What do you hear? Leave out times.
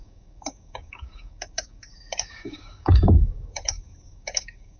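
Irregular clicks of a computer mouse and keyboard as objects are selected and moved in software.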